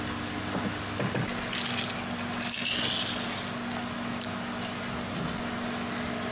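Lemon squeezed by hand: a few light clicks, then a short wet squelch of juice about two and a half seconds in, over a faint steady hum.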